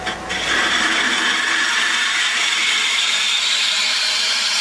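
Gouge cutting into the inside of a spinning monkey pod bowl on a wood lathe: a steady hiss of shavings coming off the wood, starting about half a second in.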